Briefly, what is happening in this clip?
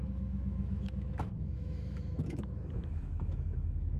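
The 1967 Camaro RS's 327 small-block V8, with headers, running steadily as the car pulls away, heard from the cabin.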